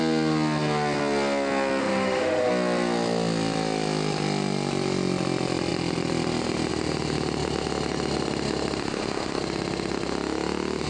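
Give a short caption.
Saito FA-40a single-cylinder four-stroke model engine with its original carburettor, running loud on a flywheel dyno. It idles.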